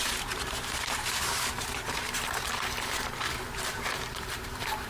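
Plastic vacuum-sealer bag crinkling in short, irregular rustles as hands handle it and settle a shad inside.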